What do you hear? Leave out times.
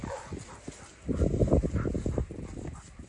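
Footsteps of a man and a Rottweiler walking over snow-dusted ground, with wind rumbling on the microphone.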